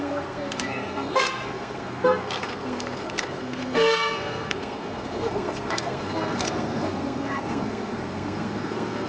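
A car horn toots once, briefly, about three and a half seconds in, over low background chatter and vehicle noise.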